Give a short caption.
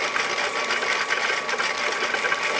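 Metal lathe running, turning a cast brass piston blank on a mandrel: a steady machine whine over a hiss.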